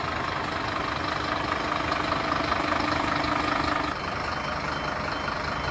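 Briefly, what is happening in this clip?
Scania P310 tipper's five-cylinder diesel engine idling steadily.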